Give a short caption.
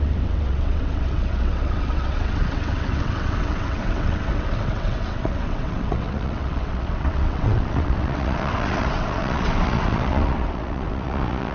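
Road traffic on a city street.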